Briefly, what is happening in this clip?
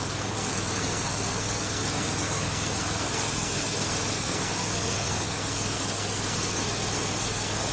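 Small gasoline engine driving a homemade bandsaw mill, running steadily at speed while the blade saws a black walnut log.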